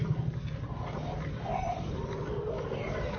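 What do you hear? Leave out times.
Milk squirting from a cow's teats into a steel bucket during hand milking, a quick run of hissing, splashing strokes as the streams hit the milk already in the pail.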